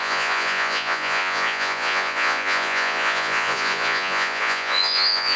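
Audience applauding at the end of a talk, a dense steady clapping. A high whistle rises above it for about a second near the end.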